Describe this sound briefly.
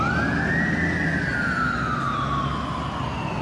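Scania fire engine pulling away, its diesel engine running under load.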